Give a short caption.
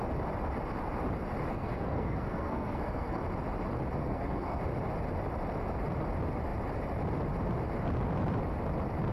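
Steady wind rush and road noise on the microphone of a moving vehicle, swelling briefly a few times.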